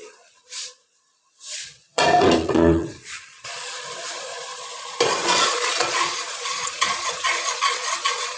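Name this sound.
frying food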